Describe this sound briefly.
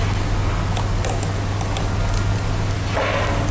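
Light, irregular clicking of a computer mouse and keyboard, over a low steady hum.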